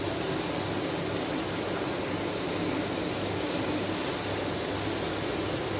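Okra deep-frying in hot mustard oil: a steady sizzle of bubbling oil as the coated okra turns crisp and golden.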